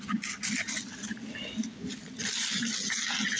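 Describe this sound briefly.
Footsteps crunching and rustling through dry leaf litter on a forest floor.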